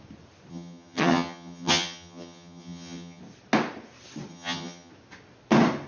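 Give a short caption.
Plastic side cover of a DuroMax XP16000iH generator being pressed and snapped back into place by hand: about seven sharp knocks and snaps at irregular intervals.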